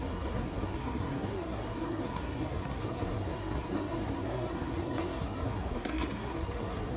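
Steady room hum and hiss, with a few faint clicks and knocks from a semi-auto shotgun being handled and turned over, a little after halfway through.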